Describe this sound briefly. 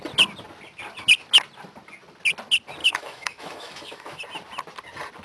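A brooder full of 40-day-old chicks peeping, chirping and clucking, with many short high calls. Scattered short sharp clicks run through it.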